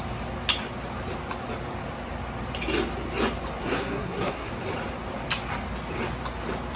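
A person chewing a mouthful of food with the mouth closed, with soft wet smacks that are densest from about three to four and a half seconds in and a sharp click a little under a second in.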